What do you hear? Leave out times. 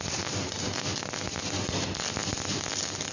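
CO2-shielded MAG (MIG) welding arc burning steadily on a corner joint, giving a dense, unbroken crackling with flying spatter.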